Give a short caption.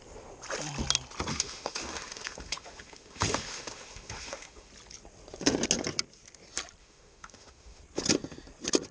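Lake water splashing and sloshing beside a plastic kayak in about five short bursts while a landed fish is handled at the waterline.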